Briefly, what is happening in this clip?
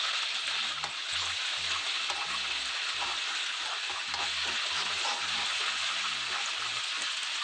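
Whole fish deep-frying in hot oil in a wok, giving a steady sizzle, with a ladle stirring thick sauce in the pan beside it.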